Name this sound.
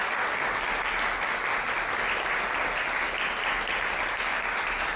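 applause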